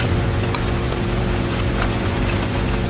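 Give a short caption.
Steady mains hum and hiss of an old film soundtrack.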